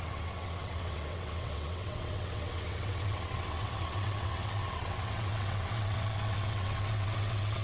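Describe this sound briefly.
Yamaha Tracer 900 GT's 847 cc inline three-cylinder engine idling steadily, growing gradually louder.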